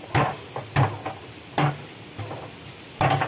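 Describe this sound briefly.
Water being poured from a plastic drum into a large cooking pot over a steady hiss, with five sharp knocks at uneven intervals as the drum is handled against the pot.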